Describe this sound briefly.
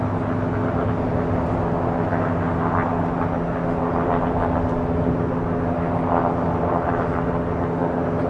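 A steady, unchanging engine drone from running heavy machinery.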